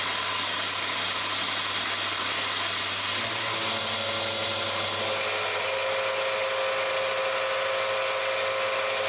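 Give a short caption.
Milling machine cutting with a 12 mm solid carbide end mill at 1600 rpm, taking a 2.5 mm deep pass along a block held in the vise.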